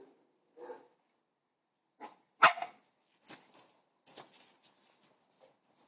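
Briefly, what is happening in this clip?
Neighbours' dogs barking off and on in short, irregular bursts.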